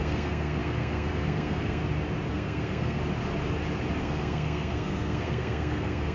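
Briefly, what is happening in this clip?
Steady mechanical drone of a running motor, a constant low hum with a held tone above it, unchanging throughout. A few faint light ticks sound now and then over it.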